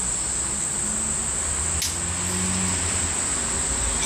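A steady high insect trill goes on over a low rumble of passing road traffic, which swells in the middle. There is a single sharp click about two seconds in.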